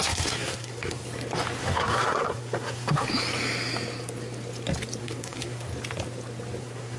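Small plastic items being handled: a packet rustles, then scattered light clicks and taps as suction-cup air-tubing holders are set down on a table, growing sparser toward the end. A steady low hum runs underneath.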